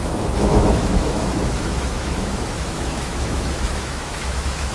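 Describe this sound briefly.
Steady rain falling through a thunderstorm, with rolling thunder rumbling in several long swells.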